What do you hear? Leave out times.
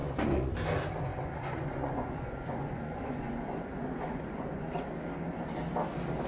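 Antique Otis traction elevator heard from inside the cab.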